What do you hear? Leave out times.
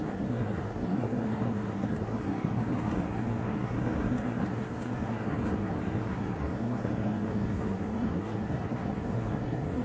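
Steady road noise inside a moving car at highway speed: tyre and engine rumble with a low hum.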